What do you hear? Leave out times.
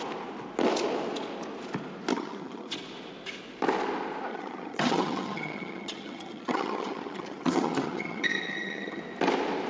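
A long tennis rally on an indoor hard court.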